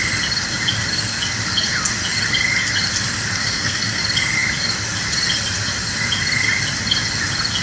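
Steady chorus of chirping crickets: short high chirps repeating two or three times a second over a softer trill that swells and fades about once a second.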